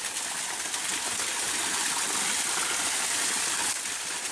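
Small waterfall spilling off a rock into a stream: a steady rushing hiss of falling water.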